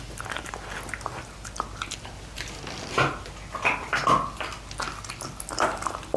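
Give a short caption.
A dog chewing and crunching on pork bones.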